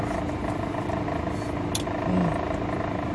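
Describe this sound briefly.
Steady hum of a stationary car at idle, heard from inside the cabin.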